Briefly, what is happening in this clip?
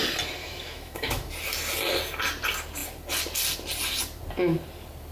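A person eating seafood gumbo up close.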